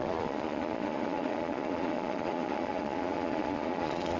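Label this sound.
milling machine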